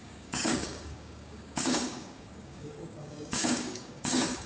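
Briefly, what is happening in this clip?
Pneumatic piston filling machine cycling as it doses small bottles: compressed air lets out four short, sharp hisses.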